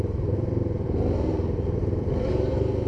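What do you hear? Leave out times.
Side-by-side UTV engine revving hard, its pitch rising and falling again and again, with scattered clattering knocks.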